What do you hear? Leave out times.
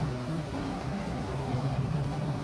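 Cabin noise of a Gillig Advantage hybrid transit bus under way: a steady low drone from the drivetrain and the running air conditioning.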